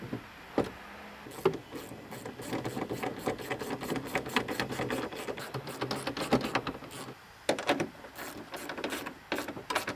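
Rapid clicking and rattling of a small hand tool and plastic parts as the rebuilt pop-up headlight assembly is fastened back into its housing. The clicking runs dense for several seconds, then comes in sparser single clicks near the end.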